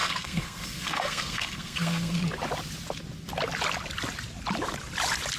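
Shallow water splashing and sloshing in irregular bursts, from wading and grabbing at fish by hand.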